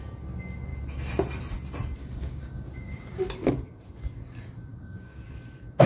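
Tableware at a meal: a few light clinks and knocks of a spoon, cup and plate, with a short rustle about half a second in and the loudest knock near the end.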